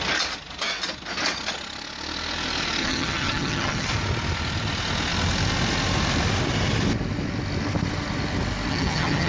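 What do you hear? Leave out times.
JCB backhoe loader's diesel engine running hard as the front loader bucket digs into and lifts wet soil.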